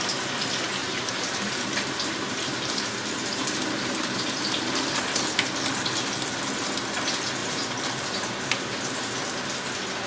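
Hot pasta cooking water poured from a pot in a steady stream into a stainless steel sink, splashing on the sink bottom; the stream thins near the end.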